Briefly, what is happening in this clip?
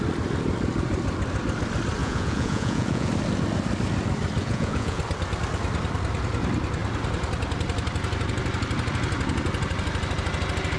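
Fishing boat's inboard diesel engine being started.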